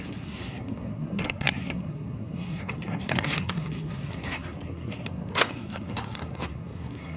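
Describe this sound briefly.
Handling noise of a paper notebook and the recording phone: scattered rustles, light scrapes and clicks. Underneath is a steady low drone from a helicopter circling in the area.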